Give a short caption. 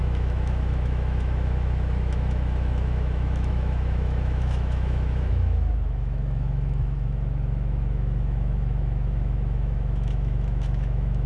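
An engine idling steadily.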